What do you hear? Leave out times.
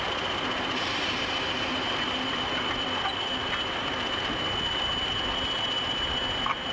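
Class 20 and Class 50 diesel locomotives being shunted slowly, coupled together: a steady, high wheel squeal that sinks slightly in pitch over the rumble of the moving train.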